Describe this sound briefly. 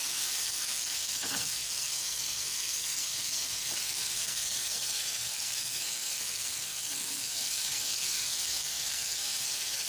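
Longganisa sausages frying in a pan: a steady sizzle with an occasional faint pop.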